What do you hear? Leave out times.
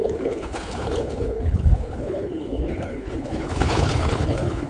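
A large flock of feral rock pigeons cooing together steadily.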